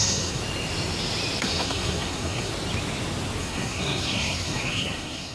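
Woodland ambience: birds singing high over a low steady outdoor rumble, with a single click about one and a half seconds in. It fades out near the end.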